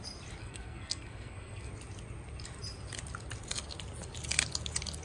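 A dog chewing and crunching half-cooked broccoli and carrot pieces from a bowl, with many small irregular crunches that come thickest about four seconds in, over a steady low rumble.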